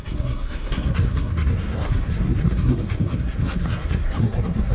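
A dog panting rapidly, close up, in quick repeated breaths.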